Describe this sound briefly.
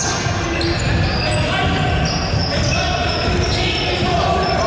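Indoor basketball play: a basketball bouncing on a wooden gym floor, with short high sneaker squeaks and players and spectators calling out, all echoing in the hall.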